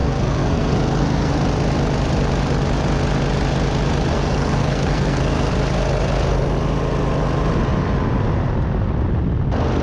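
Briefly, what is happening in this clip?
Engine and pusher propeller of a powered parachute running steadily in cruising flight, at an even, loud level throughout.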